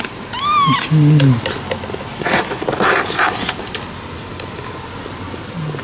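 A four-week-old kitten gives one short mew about half a second in, its pitch rising and then falling. Then come rustles and light knocks as the kitten is handled into a plastic tub on a kitchen scale.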